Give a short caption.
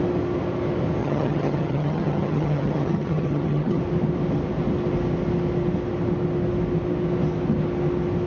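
Diesel railcar running at steady speed, heard from inside the passenger cabin: a continuous rumble of engine and wheels on rail.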